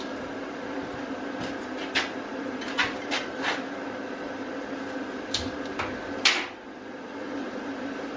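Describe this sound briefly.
Steel brackets and angle iron knocking and clanking now and then as they are handled and set in a bench vise, over a steady machine hum.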